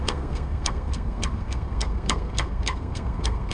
wind at Portland Marina 9.12.11
sailing masts in wind at Marina
Dorset, UK, 19 December 2011